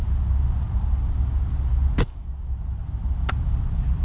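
Silverback SRS spring-powered bullpup airsoft sniper rifle firing a single shot about two seconds in, a sharp crack over a steady low rumble, with a second, thinner click about a second later.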